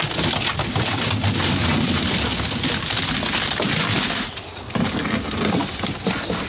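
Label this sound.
concrete pour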